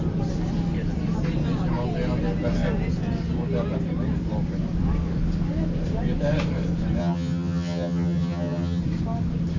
driving with tram 15 from the city centre to suburb
Antwerpen, Belgium